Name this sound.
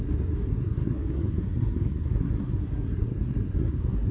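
motorcycle engine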